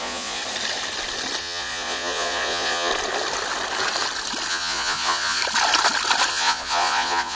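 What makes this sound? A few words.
running water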